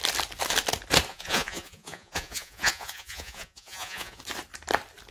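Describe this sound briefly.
Slime being squeezed out of plastic bags and pulled apart by hand.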